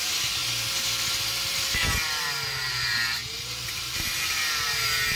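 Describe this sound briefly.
A small handheld power tool's motor running continuously, its whine sagging and recovering in pitch.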